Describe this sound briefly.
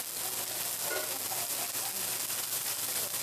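Beef loin sizzling steadily on a hot steel teppanyaki griddle.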